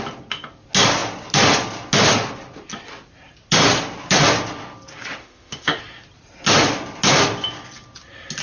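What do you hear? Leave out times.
Hammer blows on a blunt steel punch made from a cut-off railroad spike, driving the copper windings out of a golf cart charger's transformer core.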